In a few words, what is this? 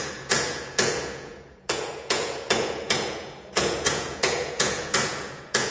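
hammer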